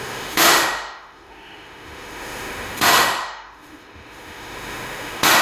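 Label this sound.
flooring nailer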